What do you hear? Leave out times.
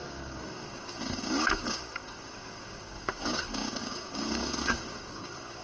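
Enduro dirt bike engine revving up and down as the bike is ridden over rough ground, with several sharp knocks.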